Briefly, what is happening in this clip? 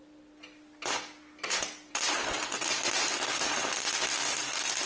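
Stick-welding arc from a homemade welder built from a refrigerator compressor's stator coil.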